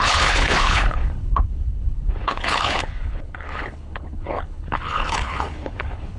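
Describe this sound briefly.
Wooden hand boards of prostrating pilgrims knocking on the asphalt road and sliding with a scrape as bodies are laid flat. There are several sharp knocks and a few longer scrapes.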